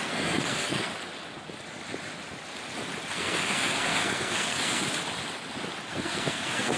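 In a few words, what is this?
wind and waves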